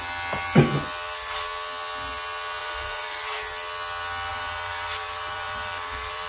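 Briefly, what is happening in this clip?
Electric hair clippers with a guide-comb attachment running with a steady buzz while cutting hair.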